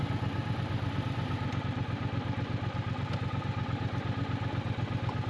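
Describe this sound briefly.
Triumph Bonneville T120's parallel-twin engine running steadily at an even pitch, with no revving or gear changes.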